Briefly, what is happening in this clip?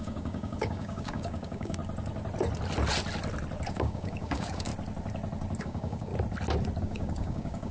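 Small outrigger fishing boat at sea: water washing along the hull over a steady low hum. A handful of sharp knocks and clicks are heard as the handline is worked over the side.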